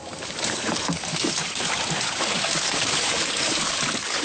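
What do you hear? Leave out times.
Water splashing and sloshing as fish are handled in the flooded fish well of a small fishing boat, with scattered knocks against the boat.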